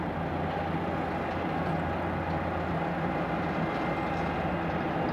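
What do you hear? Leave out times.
Distant jet aircraft engine noise: a steady rush with a faint whine, and a low hum that fades in and out.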